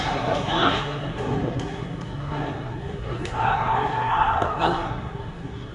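A voice calling out in the ring, with a drawn-out shout about three and a half seconds in, over several dull thuds of bodies and feet on the wrestling ring canvas.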